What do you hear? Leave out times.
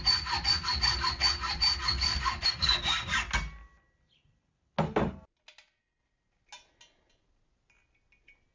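Hacksaw cutting through a steel bolt clamped in a bench vise, shortening it: quick back-and-forth strokes with a high ringing squeal from the blade.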